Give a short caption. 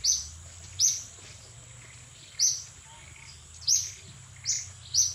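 A bird chirping repeatedly.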